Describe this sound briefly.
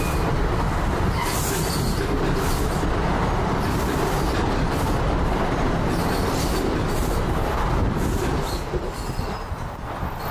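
NJ Transit Multilevel double-deck coaches rolling past: a steady rumble of steel wheels on rail, with repeated sharp clatters as each set of wheels goes by and a few brief faint wheel squeals.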